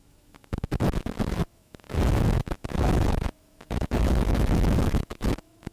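Loud bursts of hissing radio static, cutting in and out irregularly, from the analog FPV video receiver's audio channel as the drone's video signal weakens and breaks up.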